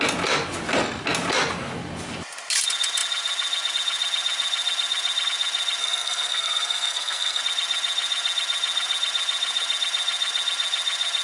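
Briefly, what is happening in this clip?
Canon PIXMA TS3700 inkjet printer printing a printhead alignment page. First comes a quick run of loud mechanical clicks.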